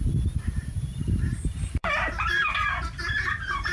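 Gusty wind rumbling on the microphone for about two seconds. It cuts off abruptly and is replaced by a run of overlapping poultry calls with turkey gobbles.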